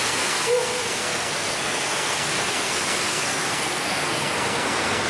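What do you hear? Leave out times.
Steady rush of a waterfall pouring into a cave pool.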